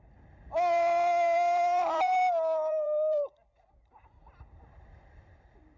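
A person's long, loud scream on the Tarzan swing. It is one high, held yell lasting nearly three seconds that breaks in pitch partway through, sags slightly and then stops abruptly.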